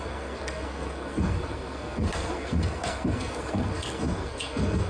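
Metal fork clicking and scraping against a plate and stabbing into fried food, a string of light irregular clicks and soft knocks.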